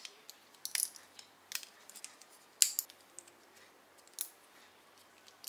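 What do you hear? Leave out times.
LEGO plastic bricks and joint pieces being pressed together and handled: scattered, irregular sharp clicks and snaps.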